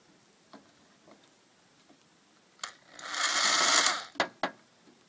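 Corded electric drill driving a wood screw into a pre-drilled hole in a plywood saw handle. The drill starts about two and a half seconds in, runs steadily for about a second and a half, then stops.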